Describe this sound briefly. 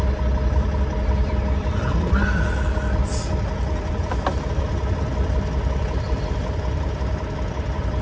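Semi-truck's diesel engine running at low speed, a steady low rumble heard inside the cab.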